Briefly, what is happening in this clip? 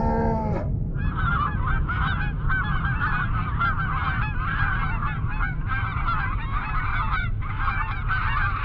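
Calls of several different animals one after another, among them a pig's grunts.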